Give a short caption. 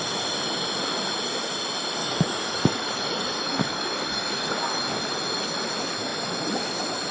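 Night chorus of crickets and other insects: a steady chirring hiss with several high, even trills and one fast-pulsing trill on top.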